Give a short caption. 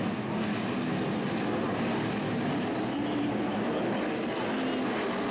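A pack of NASCAR Truck Series race trucks running at racing speed, their V8 engines blaring continuously with pitch rising and falling as they circle.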